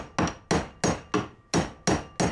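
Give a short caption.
Small hand hammer striking the broken outer CV joint on a Can-Am ATV front axle shaft clamped in a bench vise, driving the joint off the shaft.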